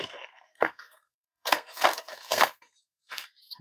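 Metallic foil mailer crinkling in a series of irregular bursts as its contents are pulled out by hand.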